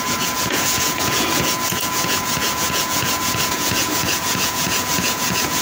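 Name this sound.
computer mouse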